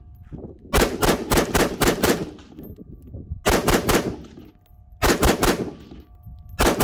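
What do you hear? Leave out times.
Lead Star Arms Grunt AR-15 pistol with a 10.5-inch barrel firing semi-automatic, about twenty loud sharp shots.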